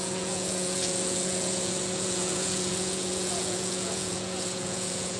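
Steady machine hum, a low drone with a couple of higher overtones, over a constant hiss.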